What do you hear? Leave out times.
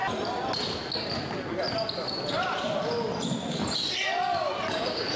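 Live basketball game sound in a gymnasium: a basketball bouncing on the hardwood floor amid indistinct calls and chatter from players and onlookers, echoing in the large hall.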